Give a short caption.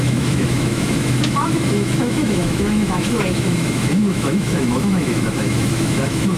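Cabin noise of a Boeing 777-200 taxiing.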